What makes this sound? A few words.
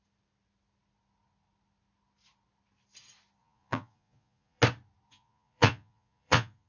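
bath bomb mould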